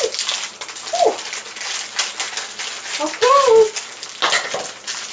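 Plastic wrapper of a Pocky packet crinkling and crackling in irregular bursts as it is pulled open with difficulty.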